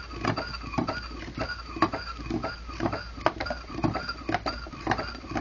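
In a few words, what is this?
Stirling engine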